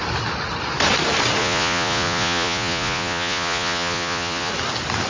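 Heavy hail falling hard onto paving and walls, a dense, steady clatter of countless impacts that grows louder about a second in.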